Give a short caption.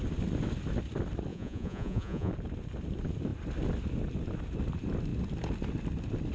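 Mountain bike descending a rough, muddy trail at speed: wind buffeting the microphone over the rolling of the knobbly tyres, with frequent rattles and knocks from the bike over bumps.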